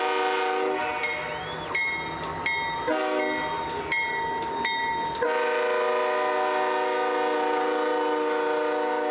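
Diesel locomotive's multi-note air horn sounding a long blast, a short one, then a long blast that stops abruptly. Between the blasts the locomotive bell rings about twice a second, over the rumble of the train's cars rolling past.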